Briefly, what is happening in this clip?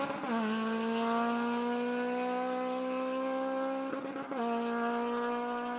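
Two hillclimb race cars accelerating hard one after the other. First a Mitsubishi Lancer Evolution IX rally car pulls up through the gears.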